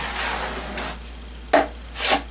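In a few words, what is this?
drywall knife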